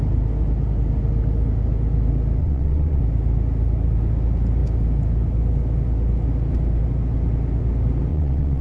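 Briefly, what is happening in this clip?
A truck's engine and tyre noise heard from inside the cab while driving.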